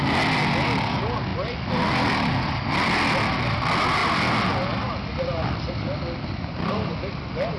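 Several racing superbike engines running together in a loud, steady din, their pitch swinging up and down as they rev, with people's voices close by.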